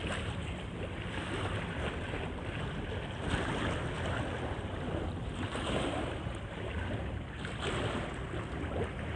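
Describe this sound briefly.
Wind buffeting the microphone over splashing river water, with a low steady boat-engine rumble underneath.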